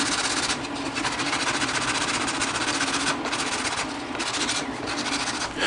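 Sanding stick rasping back and forth in quick strokes against the edge of a 2 mm styrene sheet, sanding its overhang flush with the plastic part underneath.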